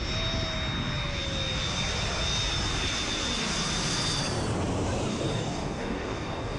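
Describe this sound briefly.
KLM Airbus A330-300 on final approach passing low overhead.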